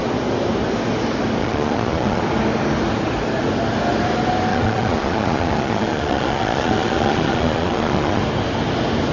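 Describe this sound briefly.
E231 series electric commuter train departing and accelerating. Its traction motors whine, rising in pitch as it gathers speed, over a steady rolling rumble. The wheel and rail noise grows louder.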